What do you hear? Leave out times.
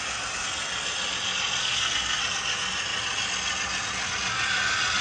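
HO-scale Bowser Alco RS-3 model diesel locomotive running, its motor and gears whirring while the factory LokSound 5 decoder plays diesel engine sound.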